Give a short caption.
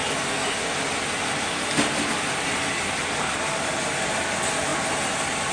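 Steady hiss of a street-food stall's kitchen around a dosa griddle.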